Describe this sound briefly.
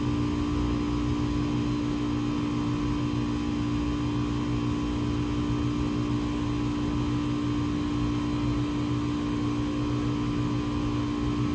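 A steady hum with one strong low tone and several fainter tones above it, like a running fan or motor.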